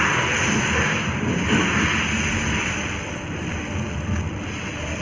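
Lentil dosa batter sizzling on a hot cast-iron dosa griddle as a ladle spreads it in circles. The hiss is strongest for the first couple of seconds and slowly dies down.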